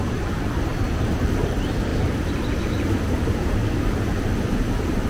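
Steady rushing of a fast-flowing stream running white over rocks.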